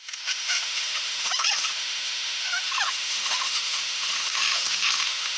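Snow squeaking and crunching, with small clicks and scrapes of a snowboard and its bindings being handled, over a steady high hiss. The loudest moment is a quick run of clicks about a second in.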